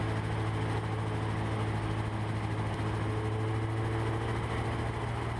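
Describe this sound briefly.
RotorWay Exec 162F helicopter's liquid-cooled flat-four engine and rotor running steadily on the ground before takeoff.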